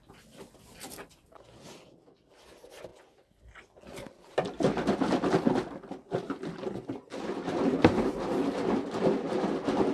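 Plastic calf bottle of mixed colostrum being shaken, liquid sloshing, starting about four and a half seconds in, to dissolve leftover powder.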